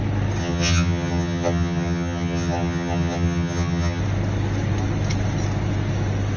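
Soft scuffing and faint light ticks of a silicone pastry brush spreading oil over a glass baking dish, over a steady low hum.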